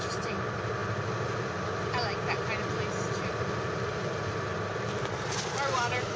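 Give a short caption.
Car driving along, a steady engine and road noise heard from inside the cabin.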